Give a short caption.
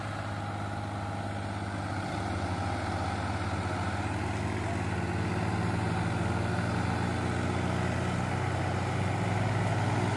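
Diesel engine of a John Deere tractor working hard as it hauls a heavily loaded sugarcane trolley across a field, a steady low engine drone.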